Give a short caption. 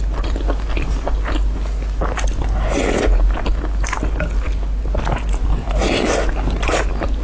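Close-miked chewing and wet mouth sounds of someone eating rice and braised pork belly, with many small clicks scattered throughout.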